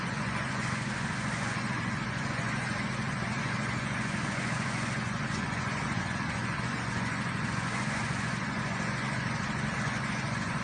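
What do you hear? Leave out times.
Small engines of a portable hydraulic water-well drilling rig and its petrol water pump running steadily while the drill rod bores down, a constant low hum with an even hiss over it.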